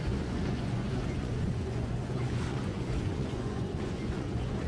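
Boat engine idling with a steady low hum, under wind noise on the microphone.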